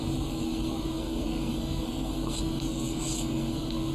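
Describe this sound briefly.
Steady low hum of room background noise, a fan-like drone with a faint steady tone.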